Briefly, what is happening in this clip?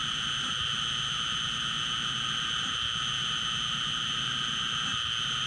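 Small CNC milling machine running, its spindle giving a steady high whine while an end mill cuts a white Delrin block.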